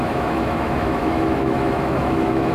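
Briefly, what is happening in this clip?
Dash 8-Q400 turboprop engines and propellers droning steadily, heard from inside the cabin while the aircraft rolls on the ground.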